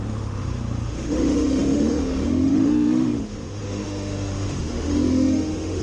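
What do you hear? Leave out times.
KTM enduro motorcycle engine under way.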